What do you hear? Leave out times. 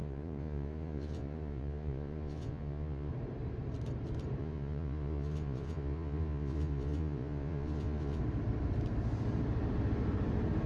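Class 66 diesel locomotive hauling a container freight train.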